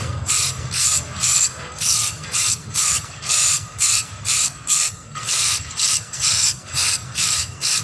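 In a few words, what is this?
spray can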